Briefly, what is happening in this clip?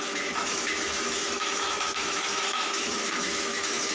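Handheld electric drain-cleaning machine running steadily, spinning its spring-steel cable down a clogged bathroom floor drain, with water from a hose pouring into the drain.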